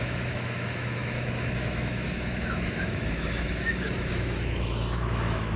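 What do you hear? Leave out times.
A vehicle engine idling steadily, a low hum under outdoor background noise.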